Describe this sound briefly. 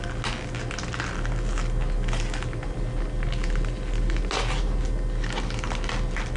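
Packaging of a baseball card pack being torn and pulled open by hand: crinkling with several sharp crackles, over a steady low hum.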